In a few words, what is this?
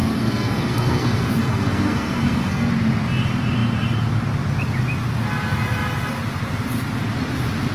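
traffic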